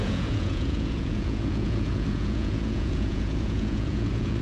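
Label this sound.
motorcycle engine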